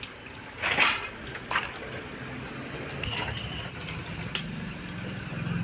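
Pointed gourd slices deep-frying in oil in an iron kadai, the oil sizzling steadily, while a wire skimmer scrapes and clinks against the pan and an aluminium bowl several times as the fried pieces are lifted out.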